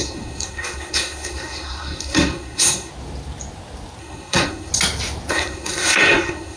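Scattered clicks and knocks of a hand tool working against metal fittings at the bottom of a tractor radiator, with the loudest knock near the end. A faint low hum runs underneath.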